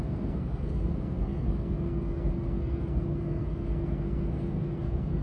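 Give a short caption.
Airbus A319 taxiing, heard inside the cabin: the jet engines at low taxi power make a steady drone with a deep rumble and a steady mid-pitched hum.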